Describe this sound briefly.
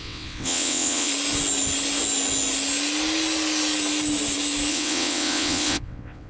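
Corded angle grinder running free.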